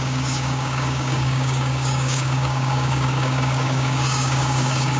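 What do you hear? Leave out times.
A steady machine hum runs throughout. Over it come repeated short hissing bursts at irregular intervals, a dozen or so, like blasts of air or spray.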